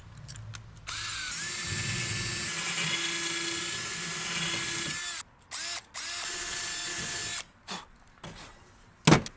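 Cordless drill running into a wooden batten: one long run of about four seconds whose whine climbs as it starts, then two short blips and a second run of just over a second. A single loud thump comes near the end.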